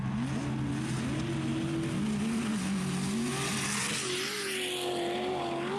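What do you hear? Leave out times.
Off-road racing trucks and buggies driven flat out, their engines revving up and falling back over and over as they power along the dirt course.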